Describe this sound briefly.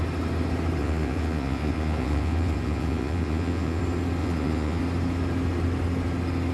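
Heavy truck's engine running at highway speed, heard from inside the cab: a steady low drone over road noise.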